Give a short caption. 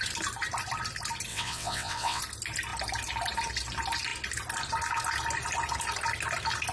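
Water running steadily from a kitchen faucet over cupped hands into a sink, with small splashes.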